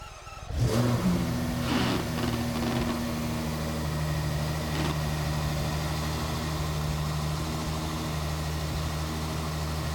Sound effects > Vehicles
Ferrari Engine On Front
Front POV of a Ferrari engine turning on. Recorded with: Sound Devices Mix Pre 6 - II, Sennheiser MKH 50